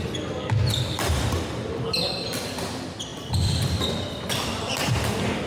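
Badminton doubles rally: sharp racket-on-shuttlecock hits, with short shoe squeaks on the court floor. The loudest sounds are two heavy thumps of footfalls, one near the start and one about halfway through.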